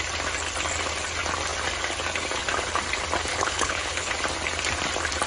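Chicken pieces frying in oil and their own juices in a pan: a steady sizzle with many small crackling pops.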